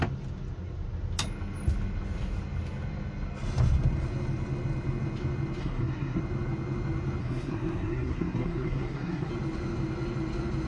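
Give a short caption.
Proxxon mini lathe running, its motor and spindle humming steadily, as a parting tool is fed into a 304 stainless steel bar that it cuts only now and then.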